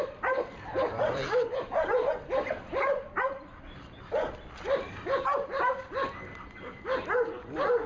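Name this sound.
puppy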